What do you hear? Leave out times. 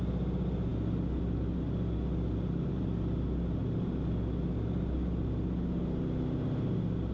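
A Beech 18's twin radial piston engines drone steadily at climb power, heard from outside on the wing with air rushing past.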